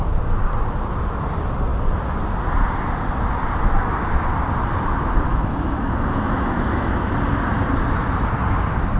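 Steady rumble and hiss of highway traffic, with a single short click near the start.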